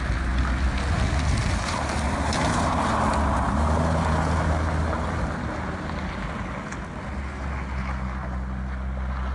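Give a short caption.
A Triumph Dolomite 1300's four-cylinder engine as the car drives past.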